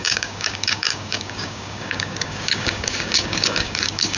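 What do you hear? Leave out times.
Small precision screwdriver unscrewing the screw that holds a diecast model to its black plastic display base.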